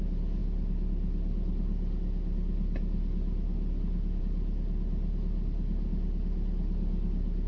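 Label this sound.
rumble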